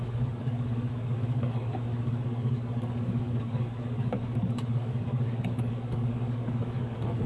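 Cardboard and plastic packaging handled during unboxing: scattered light clicks and rustles of box flaps and a bagged power cord, over a steady low hum.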